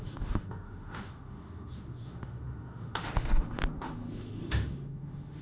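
Scattered knocks and bumps in a small room, with a short clatter just after two and a half seconds in and the loudest, a sharp click, about three and a half seconds in.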